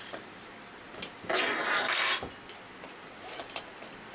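Handling noise from Anest Iwata ISP250 scroll pump parts being worked by hand during reassembly: two short scraping knocks about a second and a half and two seconds in, then a couple of faint clicks.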